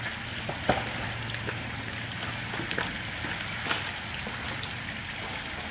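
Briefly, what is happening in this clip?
Jeep Wrangler crawling slowly down over rocks: a steady low engine hum under a hiss, with scattered sharp clicks and cracks of rock under the tyres.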